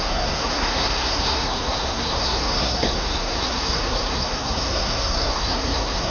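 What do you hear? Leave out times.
Steady, high-pitched insect chirping in fast, even pulses.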